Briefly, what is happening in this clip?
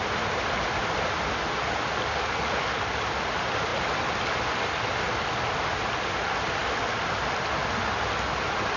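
Boise River in spring flow, rushing and splashing through a shallow riffle around a half-submerged log: a steady, even rush of water.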